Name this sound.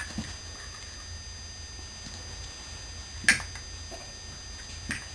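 toy blocks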